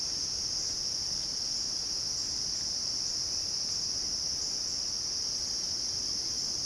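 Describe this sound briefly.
A continuous chorus of crickets: a steady, high-pitched trill with no breaks.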